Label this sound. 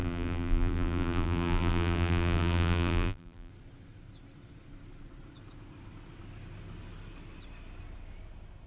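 car engine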